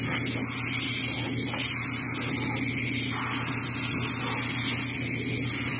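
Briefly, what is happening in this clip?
Airbrush spraying a translucent red coat of paint, a continuous hiss of air at an even level, with a low steady hum beneath.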